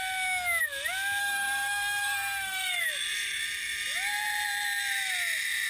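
A person on a zip line letting out long, high held yells, each a second or two long, rising at the start and dropping off at the end, with a new one starting near the end. Under them is a steady rushing hiss from the ride down the cable.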